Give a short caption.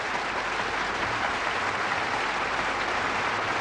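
A large concert-hall audience applauding steadily.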